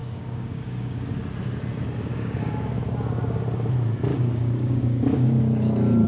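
Motorcycle engine running steadily and growing louder, with a few short knocks in the second half.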